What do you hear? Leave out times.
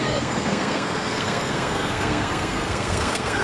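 City street traffic noise: a steady rumble of passing cars and buses, with faint voices of passers-by.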